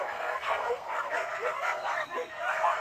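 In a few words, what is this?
dogs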